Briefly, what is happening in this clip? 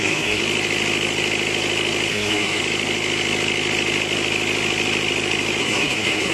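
Tractor engine running steadily at working speed, driving a mobile sawmill's saw.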